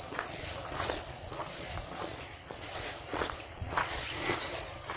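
Footsteps on a dirt road, about two a second, under high, pulsing insect chirping.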